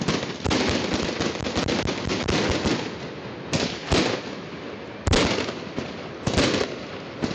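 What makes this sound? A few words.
fireworks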